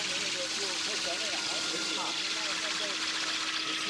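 A small engine or motor running steadily, with a faint high whine slowly falling in pitch, under indistinct voices talking.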